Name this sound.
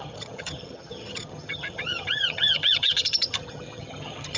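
babbler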